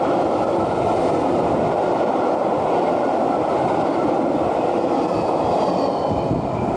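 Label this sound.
train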